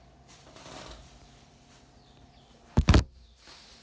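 Arno Ultra Silence Force electric fan running with a faint, steady hum. About three seconds in comes a loud double thump.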